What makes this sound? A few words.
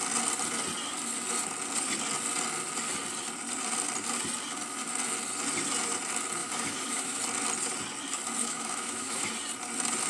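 film projector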